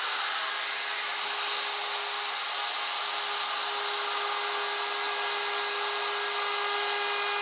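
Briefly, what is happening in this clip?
DeWalt DW618 plunge router running and cutting into a wooden sign board, a loud, steady high whine over the noise of the bit chewing wood.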